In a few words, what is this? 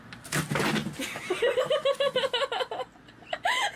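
laughter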